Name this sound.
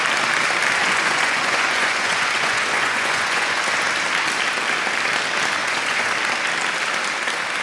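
applause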